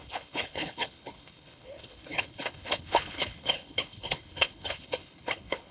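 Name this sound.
fire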